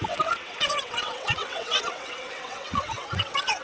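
Voices and laughter in short, broken bursts.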